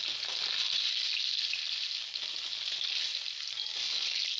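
Fish pieces frying in hot mustard oil in a kadhai: a steady sizzle with fine crackling.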